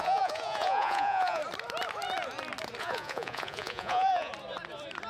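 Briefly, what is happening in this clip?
Several people shouting and cheering at once outdoors after a goal in an amateur football match, with a few scattered claps.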